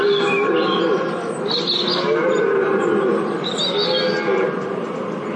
Deer rut - Brame Cerf 02
Deer rut - Brame Cerf
OKM II binaural capsules
ZoomH5
Senheiser MKE600
nature, deer, animals, forest, cerf, field-recording